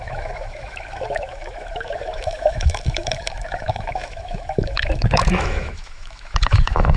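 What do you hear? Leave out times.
Muffled rush of river water heard underwater.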